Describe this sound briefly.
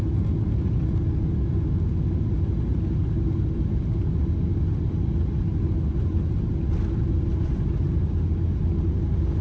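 Cabin noise of a Boeing 777-300ER under takeoff power: its GE90-115B turbofans make a loud, steady low rumble through the fuselage, with a few faint knocks here and there.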